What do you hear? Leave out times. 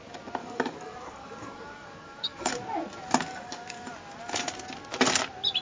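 A pair of budgerigars chattering softly: a faint warbling broken by a few short high chirps and several sharp clicks and scratches.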